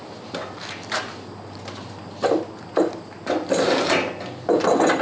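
Scattered knocks and clunks with a short rattling scrape from a pulley hoist and its lifting straps as a heavy engine is lowered by hand. The sharpest knocks come a little after four and a half seconds in.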